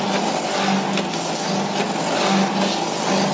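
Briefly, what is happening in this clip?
FK-2 copy-milling woodworking machine running and milling two wooden blanks to shape: a loud, steady mechanical noise of the spinning cutter chewing wood, over a low hum that pulses rhythmically.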